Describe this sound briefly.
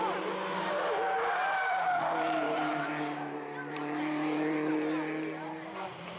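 Peugeot 106 hillclimb car's engine running hard through tight bends, its pitch shifting as the driver lifts and gets back on the throttle, with tyres squealing in the corners.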